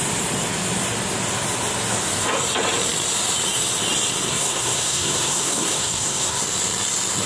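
Oxy-fuel gas cutting torch hissing steadily as it flame-cuts a steel plate, with a brief louder burst about two seconds in.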